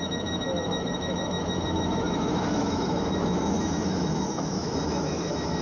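LNER Azuma train standing at the platform with its doors open, running steadily: a continuous rumble with steady high-pitched whines over it.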